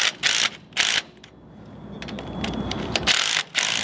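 Cordless impact driver hammering a set bolt into a roll-up motor's shaft coupler, in short bursts of rattling impacts: three quick ones, a pause, then two more near the end.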